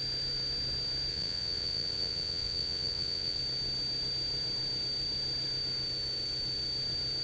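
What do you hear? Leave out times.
Electric motors and propellers of a radio-controlled multicopter running steadily, heard up close from a camera on board the craft, with a constant high whine over a low hum.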